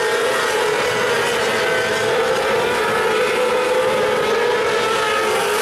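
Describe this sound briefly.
Several 600cc micro sprint cars racing on a dirt oval, their motorcycle engines running at high revs in a steady, overlapping drone whose pitch wavers up and down as they circle the track.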